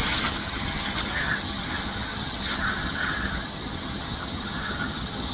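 Steady, high-pitched trilling of an outdoor insect chorus, with two brief sharp clicks, one a little under three seconds in and one about five seconds in.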